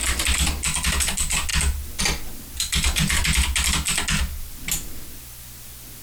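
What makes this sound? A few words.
keyboard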